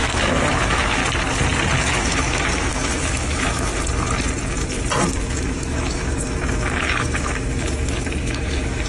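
Shrimp frying in a pan of melted butter, a faint steady sizzle, with a couple of soft knocks from a spoon stirring in the pan about halfway through.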